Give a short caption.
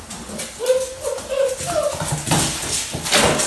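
Dogo Argentino puppies whining and yipping in short squeals as they play, with claws scrabbling and clicking on a vinyl floor.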